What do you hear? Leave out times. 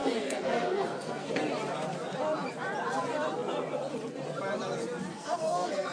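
Many students talking at once in a crowded school hallway: a steady babble of overlapping voices with no single clear speaker.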